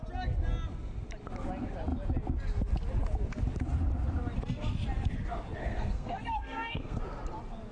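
Distant voices calling out across an open ball field, briefly just after the start and again near the end, over a steady low rumble.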